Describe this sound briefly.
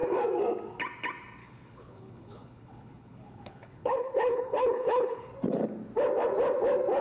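Recorded dog barking and yelping played through the small speaker of a motion-sensor dog-barking alarm receiver.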